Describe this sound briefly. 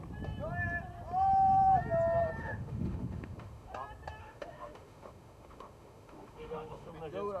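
People shouting and calling out on a softball field.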